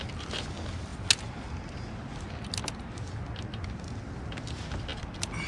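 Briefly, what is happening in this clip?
Small clicks and light clinks of fishing tackle and a landing net being handled in a kayak while a just-landed fish is worked free, over a steady low rumble.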